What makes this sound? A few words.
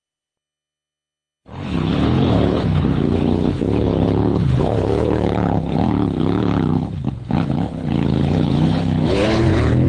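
motorcycle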